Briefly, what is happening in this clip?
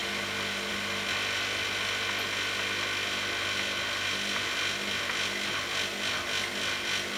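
Bosch Logixx WAS32461GB front-loading washing machine running, its drum turning slowly with wet pillows and water still inside, and a steady low mechanical hum.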